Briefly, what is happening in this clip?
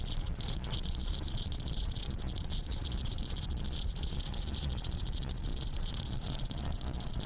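Steady wind noise and engine running from a maxi-scooter on the move, heard through an action camera's microphone that is covered with tape, which adds a constant crackly clicking. The engine pitch rises faintly a few times.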